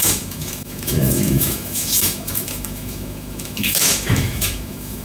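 Handling noises on a workbench: a few sharp clicks and knocks, the loudest about four seconds in, as insulation tape is taken off two drilled pieces of wood and the pieces are handled.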